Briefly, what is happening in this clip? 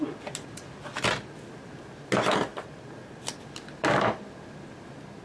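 A few short clacks and rustles of baker's twine and scissors being handled on a craft table.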